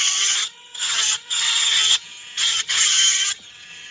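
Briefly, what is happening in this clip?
Dremel rotary tool whining at high speed as its bit grinds into fossil shell rock, the pitch dipping each time the bit bites and recovering as it eases off, in repeated short bursts.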